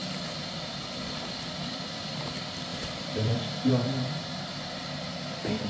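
Steady background hum and hiss of a room, with a brief low murmur of an adult voice about three seconds in.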